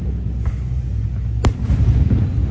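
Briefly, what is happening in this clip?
Aerial firework shells bursting.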